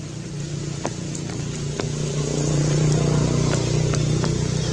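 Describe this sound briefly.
Motor vehicle engine running with a steady low hum.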